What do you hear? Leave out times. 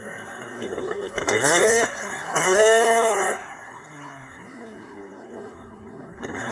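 Ski-Doo Summit snowmobile engine revving in repeated throttle blips, each a quick rise and fall in pitch.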